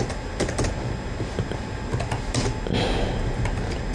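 Typing on a computer keyboard: a scattered run of key clicks, with two heavier keystrokes a little past halfway.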